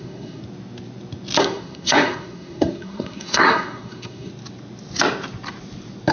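Knife chopping raw cauliflower florets on a cutting board: about five separate sharp chops, irregularly spaced a second or more apart.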